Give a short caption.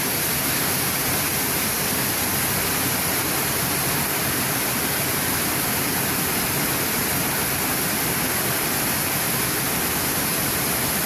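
Heavy rain falling on a tin porch roof, a steady dense hiss that stays even throughout.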